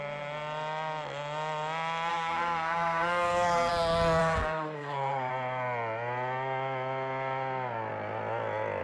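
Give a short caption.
Small two-stroke gasoline engine of a radio-controlled racing boat running hard on the water, its pitch rising and dipping as the throttle is worked.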